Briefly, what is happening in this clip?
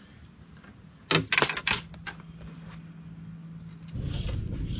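A few small clicks and rattles of fishing tackle being handled on the boat deck.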